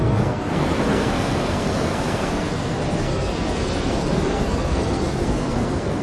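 Steady rushing noise of wind and open sea, with a brief low buffet of wind on the microphone about half a second in.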